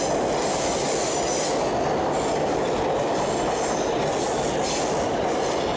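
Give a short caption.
New York City subway trains running through a station: a steady loud rumble of cars moving along the track.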